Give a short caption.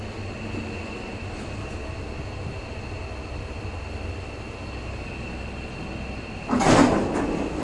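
1978 Mitsubishi ACR passenger lift car travelling: a steady low rumble with a faint steady high whine.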